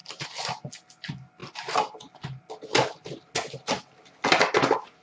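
Hockey card pack wrappers being torn open and crinkled, with cardboard box flaps and cards being handled: a run of irregular crackles and rustles, the longest about half a second in, near the middle and near the end.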